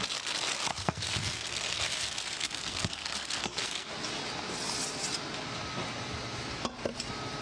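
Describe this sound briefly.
Kitchen tap running, the stream splashing onto lemons in a stainless steel colander in the sink.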